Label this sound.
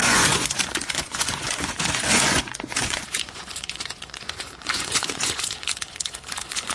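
paper bag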